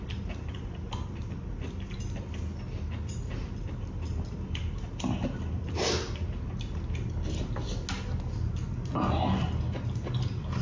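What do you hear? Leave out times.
Close-up eating sounds from a man eating by hand: wet chewing, lip smacks and finger licking, with scattered clicks and scrapes of fingers picking food off a serving tray. These come at irregular times, and a few are louder.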